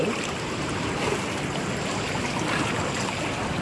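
Steady splashing and rushing of pool water as a swimmer in a mermaid tail pushes off and swims close by.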